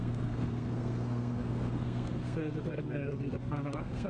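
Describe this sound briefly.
125cc Sinnis Outlaw motorcycle engine running at a steady cruise under way, heard from the rider's seat.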